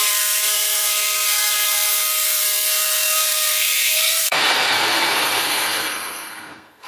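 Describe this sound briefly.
Jigsaw with an ordinary, non-diamond blade cutting cement backer board, sped up so its running sound is a steady high-pitched whine.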